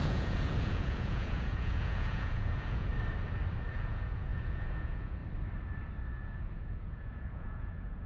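Loud, steady low rumble and rushing noise that slowly eases, with a faint thin high whine from about two and a half seconds in.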